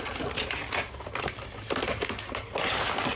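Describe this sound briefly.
Irregular sharp clicks and rustling of hard plastic packaging being opened and handled: a clear blister tray holding Beyblade top parts and launcher pieces.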